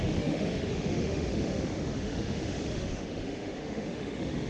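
Surf breaking on the rocks at the foot of a sea cliff, mixed with wind rumbling on the microphone: a steady rushing noise that eases slightly about three seconds in.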